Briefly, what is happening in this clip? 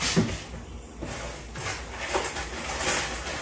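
Kitchen handling clatter: a series of separate knocks and bumps.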